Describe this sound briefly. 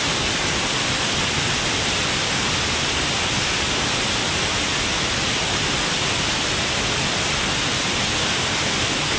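Steady, even rush of falling water from a waterfall, unchanging throughout.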